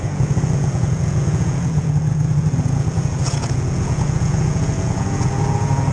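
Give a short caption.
Polaris snowmobile engine running under the rider.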